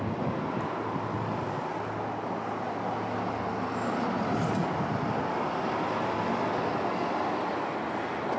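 Embraer 170 regional jet's turbofan engines heard from the ground as the airliner flies on final approach with gear down: a steady rushing jet noise, a faint low hum joining in about one and a half seconds in.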